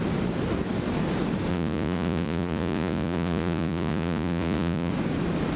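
Steady wind buffeting on the microphone of a camera riding on a moving motorcycle, mixed with road noise, dull and low with no changes in pace.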